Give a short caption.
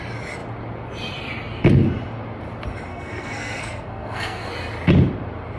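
Plate-loaded dumbbells set down hard on the ground during repetitions.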